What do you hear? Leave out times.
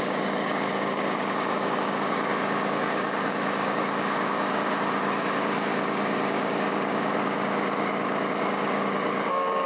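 Radio-controlled scale dump truck running, with a steady diesel-like engine drone made of several pitched layers.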